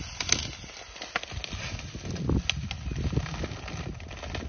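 Dry grass and brush crackling and snapping in irregular clicks as an African elephant pulls at vegetation with its trunk while feeding, over a low rustling noise.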